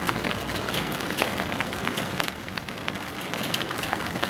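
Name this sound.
rain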